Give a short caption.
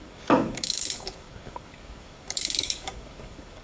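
Ratchet wrench clicking in short bursts as it turns a thread tap in a spark plug hole of a VAZ 2109 cylinder head, cutting new thread. About five bursts of quick clicks, with a few single clicks between.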